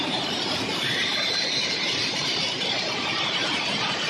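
Railway track maintenance machine working on the ballast: steady, dense mechanical running noise with a thin high squeal over it from about a second in.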